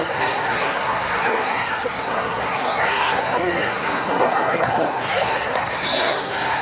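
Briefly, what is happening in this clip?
Basketball game in a large gym hall: a ball being dribbled and bounced on the hardwood court under a steady mix of players' and spectators' voices.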